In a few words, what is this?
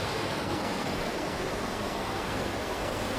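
river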